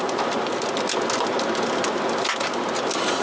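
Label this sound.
hail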